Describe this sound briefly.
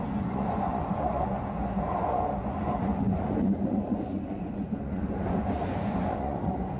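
Keikyu express train running at speed, heard from inside the passenger car: a steady rumble of wheels on the rails with the hum of the traction motors rising and falling.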